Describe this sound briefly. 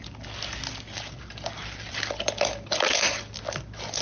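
Clear slime squished, stretched and folded by hand, giving irregular sharp sticky pops and crackles as trapped air bubbles burst.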